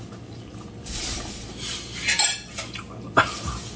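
Dishes and utensils clattering and clinking, with one sharp clink near the end.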